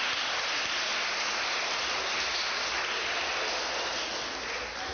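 Audience applause: steady clapping that thins out near the end.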